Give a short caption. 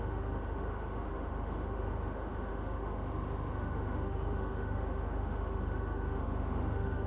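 Cessna 172's engine and propeller droning steadily, heard inside the cabin along with airflow noise.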